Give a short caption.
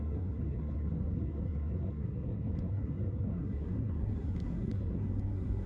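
Steady cabin noise inside an Airbus A321 airliner in flight: a loud, even, deep drone from the engines and airflow, with a faint high steady whine.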